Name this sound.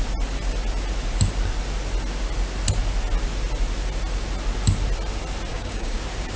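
computer mouse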